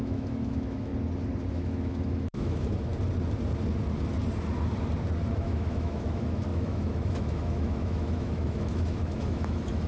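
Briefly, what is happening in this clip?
Steady engine and road drone inside the cabin of a moving vehicle on a highway, with a few short knocks and rattles.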